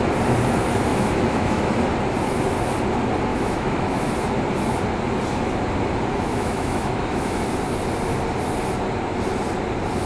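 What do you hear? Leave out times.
Onboard running sound of an Osaka Municipal Subway 66 series train with Mitsubishi IGBT-VVVF control: wheel and motor noise.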